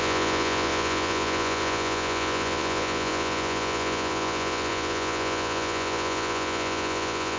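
HappyJapan multi-needle embroidery machine running at speed, stitching lettering into a knitted beanie: a steady, rapid, even chatter of needle strokes.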